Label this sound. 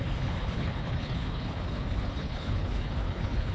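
truck engine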